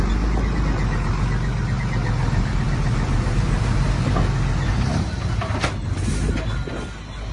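Small dump truck's engine running steadily while its raised bed tips out a load of rocky soil, with a couple of short, sharp noises about five and a half seconds in. The engine sound eases near the end.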